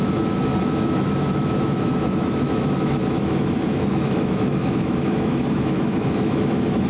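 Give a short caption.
Steady in-cabin noise of a Boeing 767-300 airliner in flight: a low, even rumble of engines and rushing air.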